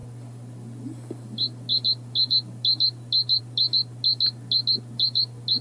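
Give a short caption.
Great tit singing.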